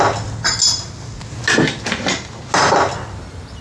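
Metal and glass kitchenware being handled on a counter: the parts of a stovetop moka pot and a glass coffee jar knocked and clinked down, about five sharp clinks over the first three seconds, then quieter.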